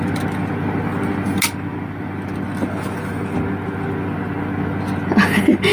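Steady hum of an electric ceiling fan, with sharp clicks about one and a half seconds in and again just before the end as a phone tripod mount is handled. A few short vocal sounds come near the end.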